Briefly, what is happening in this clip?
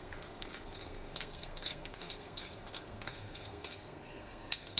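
A spoon clinking and scraping against a small ceramic bowl as seasoning is scooped out, a string of light, irregular clicks.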